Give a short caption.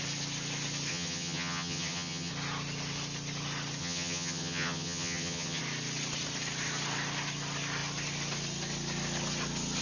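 Pressure washer spraying a brick patio: a loud, steady hiss of the high-pressure jet on wet pavers.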